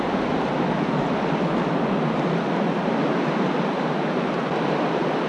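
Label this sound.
river rapids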